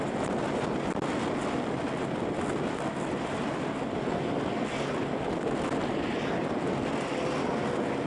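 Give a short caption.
Motorbike riding at a steady speed: wind rushing over the action camera's microphone, with the bike's engine running steadily underneath as a low, even hum.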